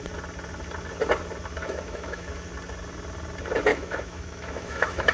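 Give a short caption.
A kitten stirring on soft bedding in a wire crate: a few faint, short rustles.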